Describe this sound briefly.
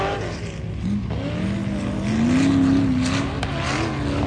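Dune vehicles' engines revving hard as they climb a sand hill, their pitch rising and falling again and again, with several engines overlapping.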